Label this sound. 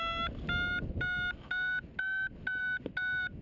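variometer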